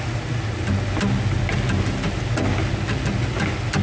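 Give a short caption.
Wooden spatula scraping and knocking against a nonstick frying pan as noodles and vegetables are tossed: irregular clicks over a steady low hum.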